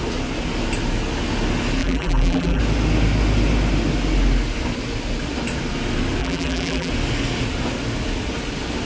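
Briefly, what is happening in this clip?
Engine and road noise of an Ashok Leyland sleeper bus, heard from inside the driver's cabin as it drives slowly.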